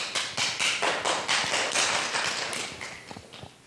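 Audience applauding, starting suddenly and fading away over about three seconds.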